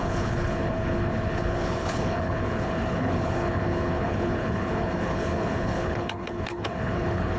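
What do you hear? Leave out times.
Steady rushing hum of a car's engine and heater fan, heard inside the cabin.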